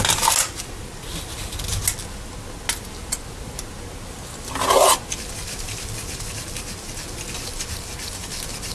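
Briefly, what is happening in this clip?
Hand sanding of a plastic scale-model car body's wheel arch.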